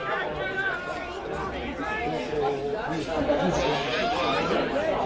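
Several people talking and calling out over one another: sideline chatter from spectators and players, with no single voice clear.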